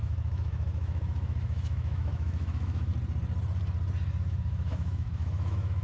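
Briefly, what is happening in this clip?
A vehicle's engine running steadily, heard from on board.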